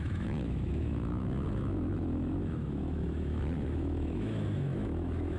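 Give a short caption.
Two-stroke motocross bike engine heard up close from its own rider's position, revving hard and dropping off over and over as the rider accelerates, shifts and backs off through the track.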